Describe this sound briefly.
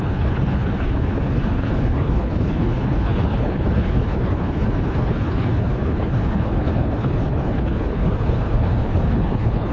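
Motorcycle riding at highway speed: steady engine, tyre and wind rush with no changes.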